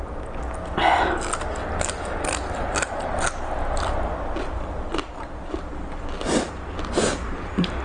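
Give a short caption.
Close-miked chewing and eating of rice noodles from a bowl of spicy pork noodle soup, with many small wet clicks.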